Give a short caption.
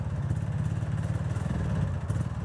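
Yamaha Bravo Trapper snowmobile's single-cylinder two-stroke engine running cold on choke.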